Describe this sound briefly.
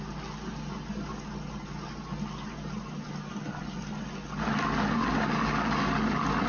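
Countertop food processor motor running steadily, its blade whirring raw fish into a paste for fish balls.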